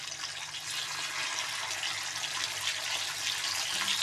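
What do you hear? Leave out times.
Marinated mutton chops sizzling in hot oil on an iron tawa, the sizzle growing louder as more chops are laid into the pan.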